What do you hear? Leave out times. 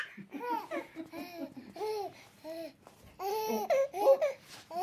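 Baby laughing in repeated high-pitched, excited squeals and giggles.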